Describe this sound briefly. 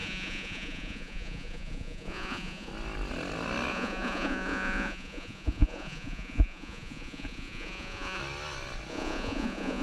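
Husqvarna TC250R motocross bike's engine revving up and falling back again and again as it is ridden hard around a dirt track, with wind rushing over the microphone.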